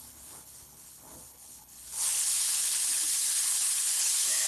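A loud, steady hiss that starts suddenly about two seconds in, after a quieter stretch.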